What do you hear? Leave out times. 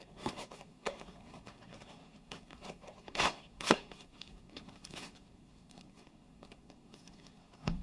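Plastic CD jewel cases clicking and clacking against each other as they are handled and slid into a box-set sleeve, with scattered sharp clicks and brief scrapes.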